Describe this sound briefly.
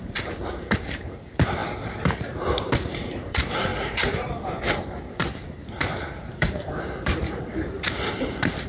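Footsteps climbing concrete steps.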